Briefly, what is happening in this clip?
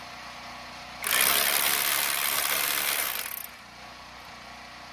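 Hammer drill with a masonry bit boring through a wooden sill plate into the concrete foundation for anchor bolts. It runs in a long stretch, goes quieter, gives two short bursts.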